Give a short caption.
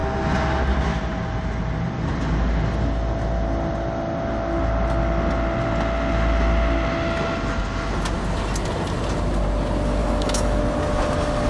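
Storm wind blowing hard in a continuous rush with a heavy low rumble.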